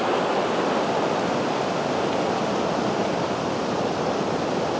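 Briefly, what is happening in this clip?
Vydra mountain river rushing steadily.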